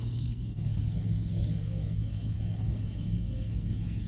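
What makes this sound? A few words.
bird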